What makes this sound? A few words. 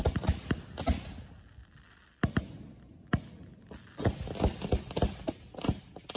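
fireworks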